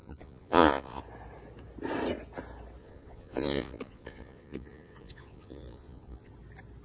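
A German shorthaired pointer blowing short breaths out through its nose right against the microphone, three times, the first the loudest.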